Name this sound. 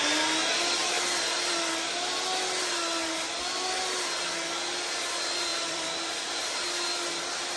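grinder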